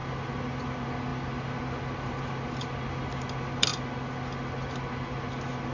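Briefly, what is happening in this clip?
Steady hum and whir of computer cooling fans running.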